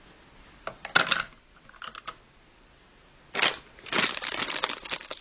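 Plastic toy pieces clicking and tapping as they are handled, then from about three and a half seconds in, a plastic bag crinkling.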